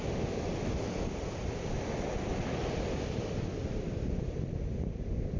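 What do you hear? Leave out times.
Surf breaking on the shore, a steady rushing wash of waves with wind on the microphone.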